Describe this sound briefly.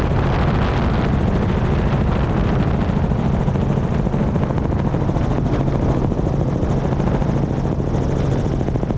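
Helicopter in flight, heard from outside the fuselage: loud, steady rotor and engine noise with a low hum underneath.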